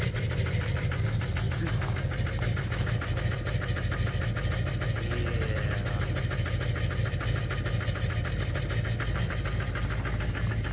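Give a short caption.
LBZ Duramax 6.6-litre V8 turbodiesel idling rough soon after a −18°F cold start, with a steady diesel clatter. The owner puts the rough running down to worn injectors.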